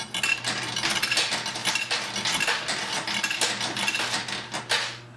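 Coins clinking and clattering in a coin pusher arcade machine: many small, quick metallic clicks as coins drop onto the playfield and jostle against one another, over a steady low hum.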